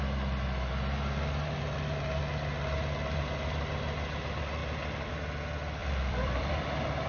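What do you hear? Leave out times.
Heavy earthmoving machine's diesel engine running steadily at low revs.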